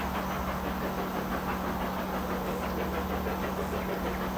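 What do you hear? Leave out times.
A steam locomotive working unseen in the distance, its exhaust heard as a steady rushing that grows slightly louder as it approaches.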